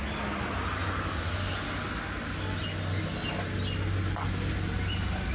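Outdoor ambience of small birds chirping now and then over a steady low rumble, with one sharp click about four seconds in.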